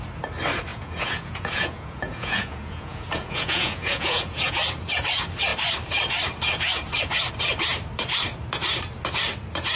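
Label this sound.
hoof rasp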